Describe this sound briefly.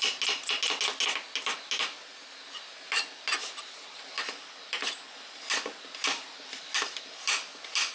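A chef's knife chops carrots and sausage on a wooden cutting board.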